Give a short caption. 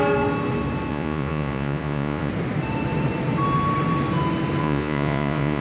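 Passenger train coaches rolling slowly past a station platform: a steady rumble with scattered short, high squeals.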